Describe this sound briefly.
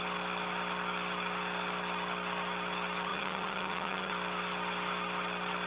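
Steady background hum and hiss on the space station's audio link, several fixed hum tones over an even hiss, with nobody speaking.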